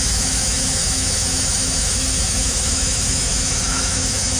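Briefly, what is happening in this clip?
Enclosed abrasive-blasting head pressed against a wall, blasting grit at the render to strip graffiti: a steady, unbroken hiss of air and abrasive, with a low hum beneath.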